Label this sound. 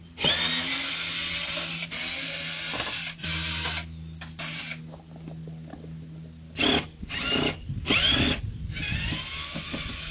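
cordless drill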